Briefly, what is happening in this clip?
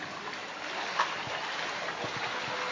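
Pool water splashing and sloshing as a polar bear wrestles a plastic drum in the water, with water running out of the drum.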